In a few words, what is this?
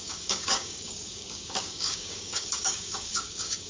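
sizzle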